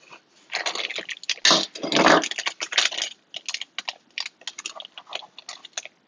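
A small plastic zip bag of suction cups crinkling as it is handled. Dense crackling for a couple of seconds, with one sharp louder crackle, then scattered light crinkles and clicks.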